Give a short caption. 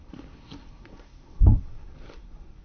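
Chewing of breaded fried mozzarella sticks close to the microphone: steady small crunches and wet mouth sounds.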